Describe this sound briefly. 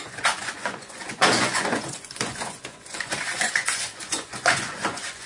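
Thin cardboard shoebox blanks being folded and stacked by hand at speed: a continuous run of quick, irregular slaps, snaps and rustles of card.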